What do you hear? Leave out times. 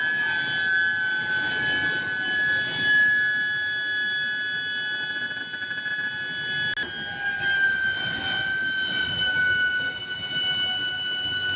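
Electric induction billet heating furnace whining with a steady high tone and several higher overtones, over steady machinery noise from the billet line.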